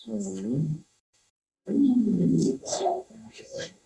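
An indistinct, low human voice murmuring in two stretches, a short one and then a longer one, with no clear words.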